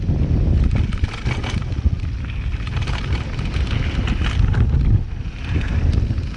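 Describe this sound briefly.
Wind buffeting an action camera's microphone as a downhill mountain bike rolls fast over a dirt trail, with tyre noise on the dirt and occasional knocks and rattles from the bike over bumps.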